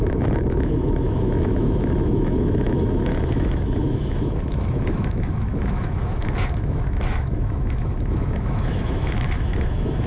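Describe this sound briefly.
Wind rushing over the microphone of a camera on a bicycle being ridden, a loud, steady rumble with a few brief clicks.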